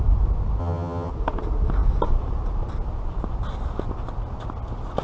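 Tennis ball being hit back and forth in a rally on a clay court: several separate sharp hits and bounces, the sharpest about four and a half seconds in, over a steady low rumble.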